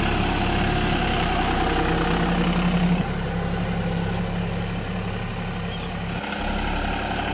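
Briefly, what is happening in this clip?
Deutz-Fahr 50 tractor's diesel engine running steadily as it pulls a laser land leveller through loose soil.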